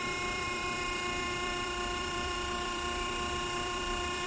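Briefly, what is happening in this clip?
Hydraulic power unit running: electric motors driving gear pumps with a steady multi-tone whine, while the system pressure is being set at the relief valve.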